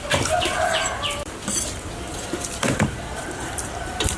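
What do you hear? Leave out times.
A heavy kitchen knife chopping through a snakehead fish on a wooden cutting board: a dozen or so sharp knocks at uneven intervals.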